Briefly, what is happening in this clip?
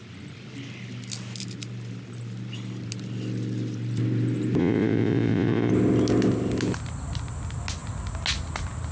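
A small campfire of wood kindling catching and crackling.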